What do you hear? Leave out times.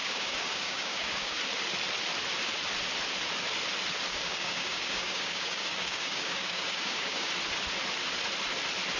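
Waterfall pouring and splashing steadily: an even, rushing hiss with no change in level.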